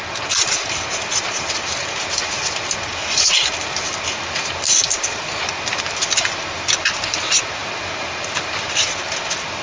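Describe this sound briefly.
Small sheet of origami paper crinkling and crackling between the fingers as it is folded and pressed into creases: faint, irregular clicks and rustles.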